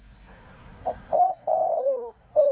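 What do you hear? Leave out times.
Spotted dove cooing.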